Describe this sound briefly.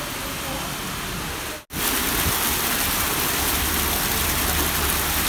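Fountain water cascading down tiled steps and splashing into a pool, with jets bubbling up from the surface: a steady rush of falling water.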